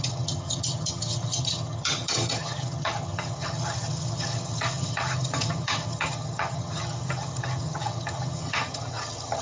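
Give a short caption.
Chopped garlic sizzling in butter in a frying pan while a wooden spatula stirs it, knocking and scraping against the pan many times.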